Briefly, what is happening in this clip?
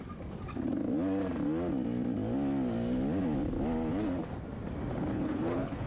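A 2017 KTM 250 XC-W two-stroke single-cylinder enduro bike ridden hard on a trail, its engine revving up and down constantly.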